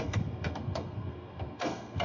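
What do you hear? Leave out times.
A dozen or so sharp metallic clicks and taps in irregular quick clusters, some with a short ring, typical of hand tools being handled against metal parts.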